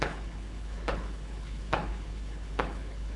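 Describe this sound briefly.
Sneakers landing on a hard floor as front kicks are done on alternating legs.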